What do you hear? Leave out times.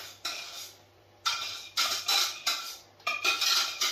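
A utensil scraping round a stainless steel saucepan in quick repeated strokes, with metallic clinks, as thick pastry cream is emptied into a metal baking tray.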